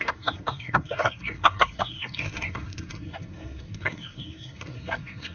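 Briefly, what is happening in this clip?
A flock of chickens clucking, short calls coming one after another.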